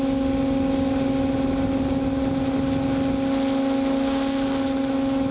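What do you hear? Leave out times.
QAV540G quadcopter's electric motors and propellers humming at a steady pitch in flight, heard from its onboard camera, with a low wind rumble underneath.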